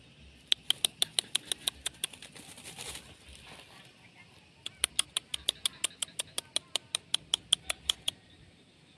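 Two runs of rapid, sharp tongue clicks close to the microphone, about seven a second, the sort made to call a dog. The first run is short and starts about half a second in; the longer second run starts about halfway through and fades out at its end.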